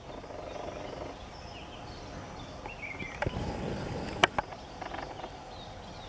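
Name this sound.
bird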